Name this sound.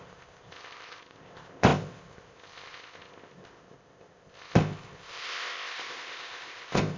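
fireworks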